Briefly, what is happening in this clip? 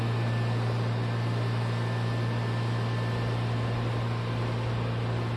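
Steady low hum over an even rushing noise inside a Nankai electric train, unchanging in pitch.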